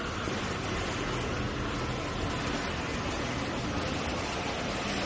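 Steady background noise of a large indoor exhibition hall: a constant wash of distant ambient sound with a faint low hum and no distinct events.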